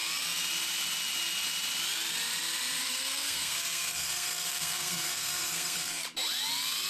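Cordless drill running, its bit boring a small hole through the bone of a deer's skull plate. The motor's whine climbs in pitch in steps, cuts out for a moment about five and a half seconds in, then spins up again.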